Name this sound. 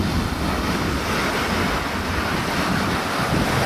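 ocean waves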